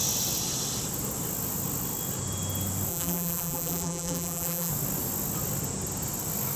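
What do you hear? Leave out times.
Freight cars of a passing train rolling steadily across a stone-arch railway bridge, a continuous low rumble.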